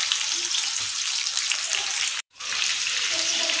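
Beef koftas sizzling as they shallow-fry in hot oil in a pan, a steady hiss that breaks off for a moment about halfway through.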